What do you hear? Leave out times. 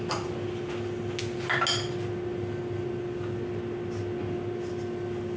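A sharp metal point scratching and ticking against a wooden harpsichord lower-guide support, marking where the holes go.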